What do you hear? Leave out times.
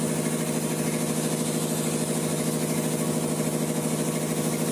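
Steady hum of a motor running at constant speed, with the air hiss of a gravity-feed paint spray gun laying paint on a car body.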